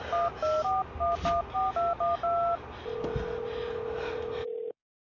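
Touch-tone keypad beeps of a phone number being dialed: about ten quick tones, the last held a little longer. Then one steady ringing tone on the line for about two seconds, which cuts off abruptly into silence.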